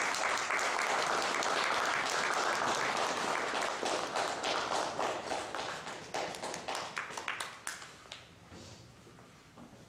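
Audience applauding, full at first, then thinning over several seconds into a few scattered claps.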